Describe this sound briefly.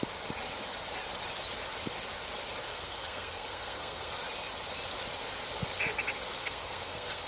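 Wetland ambience from a large flock of ducks, mostly common pochards, on open water.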